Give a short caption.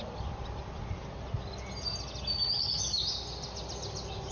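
Wild birds chirping and calling.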